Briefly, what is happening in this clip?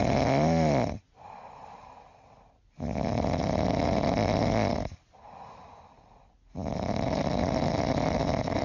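A sleeping white cat snoring.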